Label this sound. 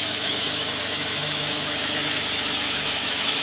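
motorboat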